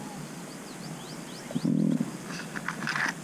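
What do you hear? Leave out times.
Clear plastic tackle box handled on the lap.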